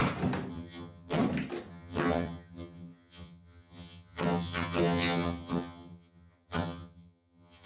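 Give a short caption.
Plastic shampoo and body-wash bottles knocked off a bathtub rim by a small dog, falling into the tub. Sharp knocks come in several bunches with quiet pauses between.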